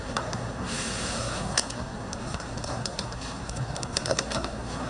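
Kitchen cooking sounds: irregular sharp crackles and snaps over a steady low hum, with a brief hiss about a second in.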